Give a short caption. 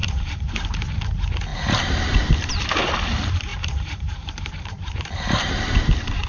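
Water sloshing and lapping around a kayak, in several swells over a steady low rumble, with a few sharp clicks.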